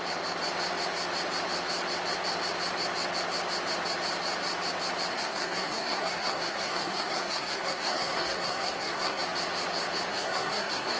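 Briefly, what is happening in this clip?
Italian level-crossing bells ringing in a rapid, even, continuous ring: the warning that the crossing is closed and the barriers are down for a train.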